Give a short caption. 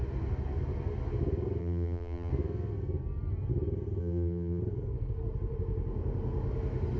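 Side-by-side UTV engine running hard under load, its exhaust note rising and falling as the throttle is worked.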